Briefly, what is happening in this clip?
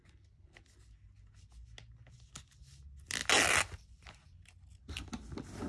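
Handmade paper tape snipped with scissors and torn by hand, in several separate tearing and paper-rustling sounds.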